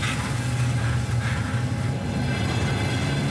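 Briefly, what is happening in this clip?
Double-decker passenger coaches rolling past close by as the train pulls out, a steady low rumble of wheels on rails.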